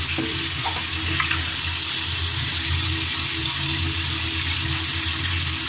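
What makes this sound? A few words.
water tap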